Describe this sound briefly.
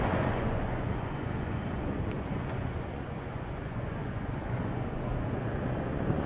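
Motorbike ride through city traffic: the bike's engine and surrounding cars and motorbikes make a steady road noise.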